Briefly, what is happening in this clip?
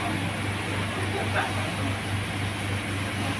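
Beef ribs sizzling on a hot cast-iron grill pan: a steady frying hiss over a low hum.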